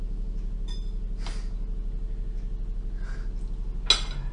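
Table knife cutting lunch meat on a ceramic plate: a brief scrape and a few light clicks, with one sharp clink near the end. Under it runs a steady low hum.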